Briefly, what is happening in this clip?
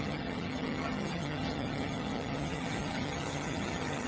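Diesel engine of a Cat hydraulic excavator running steadily under digging load.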